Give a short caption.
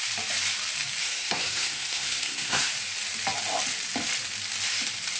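Fried rice with broccoli sizzling in a non-stick frying pan while being stirred and tossed with a wooden spoon and a spatula, with scattered clicks and scrapes of the utensils against the pan.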